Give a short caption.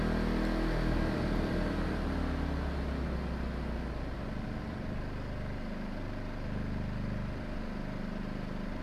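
Two WEN 2000-watt inverter generators running in parallel under the load of a 1500-watt heater on high.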